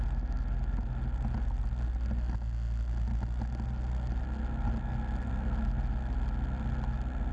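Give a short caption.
Yamaha Grizzly ATV's single-cylinder engine running steadily as the quad is ridden along, heard up close from the machine itself.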